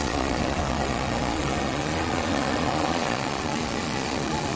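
Helicopter flying low overhead: a steady engine-and-rotor drone with a fast low beat, growing slightly quieter as it moves off.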